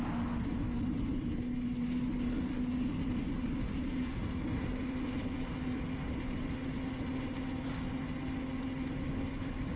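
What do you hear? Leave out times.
Wind rushing over the microphone and the rolling road noise of a bicycle coasting down a paved road, with a steady hum that rises slowly in pitch.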